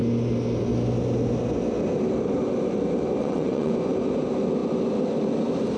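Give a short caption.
Kirby G6 upright vacuum cleaner running steadily while sucking up wood shavings from carpet, its motor hum shifting in pitch now and then as the load on the nozzle changes.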